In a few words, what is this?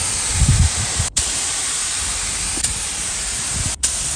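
spray gun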